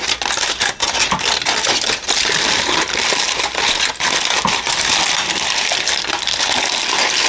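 Aluminium foil wrapper crinkling as it is peeled open and pushed back from a large burrito: a continuous run of sharp crackles.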